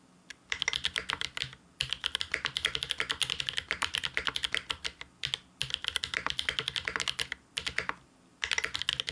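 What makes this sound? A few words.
mechanical keyboard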